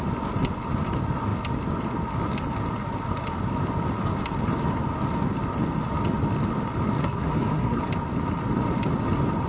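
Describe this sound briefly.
Wind buffeting and road vibration picked up by a handlebar-mounted GoPro Hero 2 on a moving bicycle: a loud, steady low rumble, with a faint steady tone above it.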